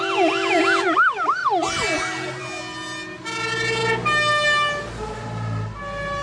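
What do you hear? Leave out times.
Fire engines' sirens passing close by: a rising wail, a burst of fast yelp.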